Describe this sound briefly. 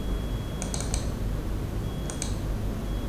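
Computer mouse clicking.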